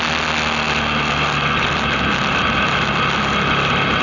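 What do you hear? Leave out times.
Vehicle engine running steadily under onboard-camera wind and road noise. Its drone shifts up and down in pitch several times as the speed changes, and tyres hiss on the wet road.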